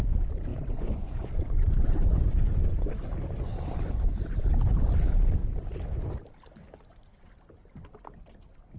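Wind buffeting the microphone on a paddled kayak, with water splashing and lapping against the hull on choppy water. The loud wind rumble cuts off about six seconds in, leaving quieter lapping water.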